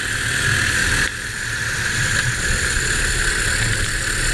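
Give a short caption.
Sealed Predator 212cc single-cylinder four-stroke kart engine running hard at racing speed, heard from onboard with wind on the microphone.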